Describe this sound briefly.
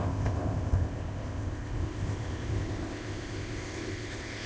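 Articulated light-rail tram rolling past on street tracks.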